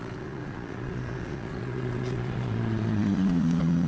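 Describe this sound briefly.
Revolt RV400 electric motorcycle's artificial engine sound from its onboard speaker, a steady pitched hum that grows louder as the bike approaches.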